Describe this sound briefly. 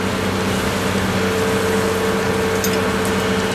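Diesel engine of a high-reach demolition excavator running steadily, a low hum with a higher droning tone that comes and goes, over a broad rushing noise with a few sharp clicks.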